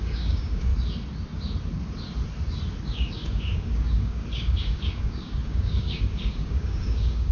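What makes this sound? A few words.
bird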